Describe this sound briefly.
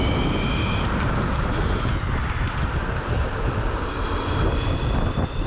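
Electric scooter motor at track speed, its high whine rising in pitch on each acceleration and breaking off when the throttle is released, several times over. A heavy, steady rumble of wind on the microphone runs underneath.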